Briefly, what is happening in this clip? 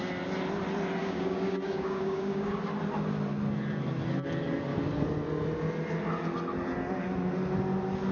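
Funyo sports-prototype race cars running hard on the circuit, their engine notes rising and falling as they accelerate and lift through the corners, with more than one car heard at once.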